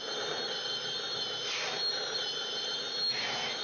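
Electric hydraulic pump of a 1/14 RC hydraulic bulldozer running with a steady high whine while the blade is tilted. Two short hisses come about two and three and a half seconds in.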